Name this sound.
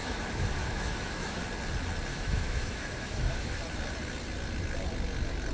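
bicycle freewheel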